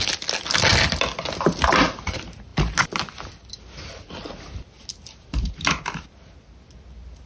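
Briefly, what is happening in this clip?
Rings and earrings being picked out of a clear plastic bag and pouches and set into a fabric-lined red oak jewelry box: scattered small clicks and clinks with plastic crinkling.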